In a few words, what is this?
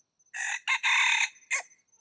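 junglefowl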